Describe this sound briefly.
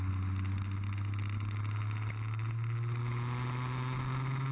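Onboard sound of a Lambretta cut-down's RB20 two-stroke engine under way.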